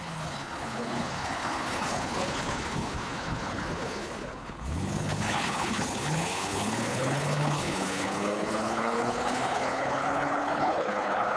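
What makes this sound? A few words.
car engine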